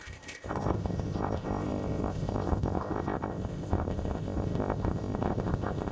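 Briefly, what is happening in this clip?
Mountain bike ridden along a dirt trail, with rattling and a thin high tone.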